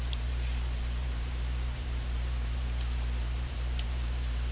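Three computer mouse clicks, a second or more apart, over a steady low electrical hum.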